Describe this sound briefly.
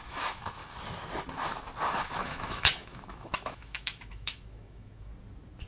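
Hands handling small objects over a clear plastic tray.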